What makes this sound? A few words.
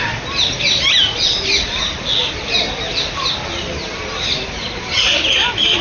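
birds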